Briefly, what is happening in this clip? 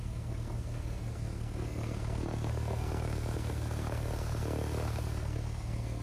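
Twin piston engines of a Britten-Norman Islander running steadily at low taxi power, heard from inside the cockpit, with a deep propeller drone.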